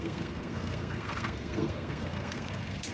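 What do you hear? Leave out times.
A steady low rumble, with a few sharp, faint clicks from rebar being tied with binding wire and pliers.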